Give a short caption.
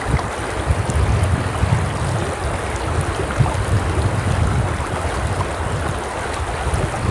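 Shallow river flowing over stones, a steady rushing of water.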